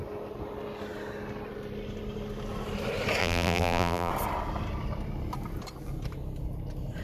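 Car running, heard from inside the cabin: a steady engine hum and road rumble, with a louder rushing swell about two and a half to three and a half seconds in.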